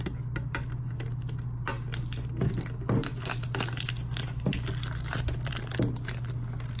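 Plastic wrapping on a metal Pokémon card tin being snipped and torn off, crinkling, with scattered sharp clicks and crackles, the loudest about three seconds in. A steady low hum runs underneath.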